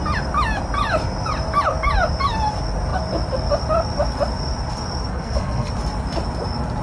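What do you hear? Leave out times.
Pungsan puppy whimpering.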